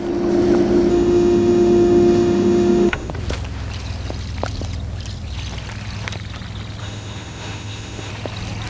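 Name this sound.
boat motor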